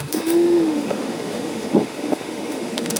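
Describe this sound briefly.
Concrete paver stones clacking and knocking as they are pried out and set aside: a handful of sharp clacks.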